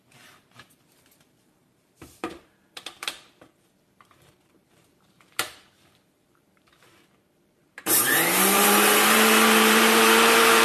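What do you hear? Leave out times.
A few clicks and knocks of the stainless steel mixer-grinder jar being handled.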